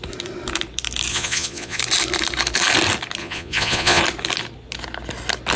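Foil booster pack wrapper crinkling as it is torn open by hand, in irregular crackles with the loudest about two and a half seconds in.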